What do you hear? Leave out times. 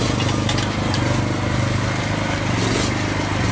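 Mini excavator's small engine running steadily as the arm and bucket dig soil, with a few brief knocks from the bucket working the ground.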